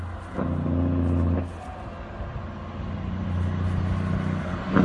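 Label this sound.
truck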